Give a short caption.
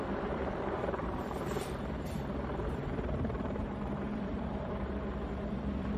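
Helicopter flying overhead: a steady drone of rotor and engine.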